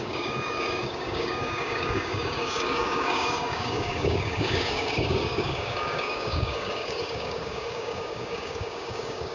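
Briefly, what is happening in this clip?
Small motor running steadily.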